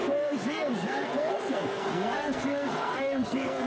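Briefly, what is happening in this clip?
Several dirt-track race cars' engines running hard, their pitch repeatedly dipping and climbing again as the drivers lift and get back on the throttle through the corners.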